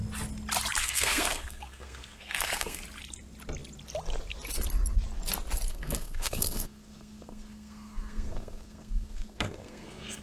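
Water splashing and net and tackle rattling as a hooked smallmouth bass is landed in a landing net beside a kayak and handled, in irregular bursts that are busiest in the first half, over a steady low hum.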